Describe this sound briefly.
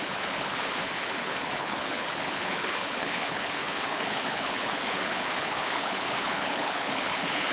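Cashew-processing factory machinery running: a loud, steady rushing noise with a faint low hum underneath.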